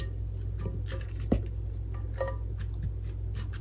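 Potato and carrot pieces dropping from a plastic bowl into a glass baking dish: faint scattered clicks and taps, with one sharper knock about one and a half seconds in.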